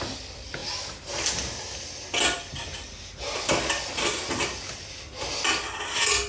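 Wooden spatula stirring a diced potato filling in a glass bowl: soft scraping and rustling of the food, with several sharper knocks of the wood against the glass.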